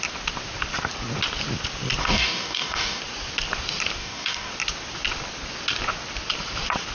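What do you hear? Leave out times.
Trekking pole tips and boots tapping and clicking irregularly on wooden trail steps during an uphill climb.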